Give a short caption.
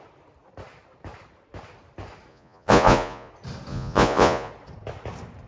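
Pistol fire on a timed practical-shooting stage: shots in quick pairs and strings of three or four.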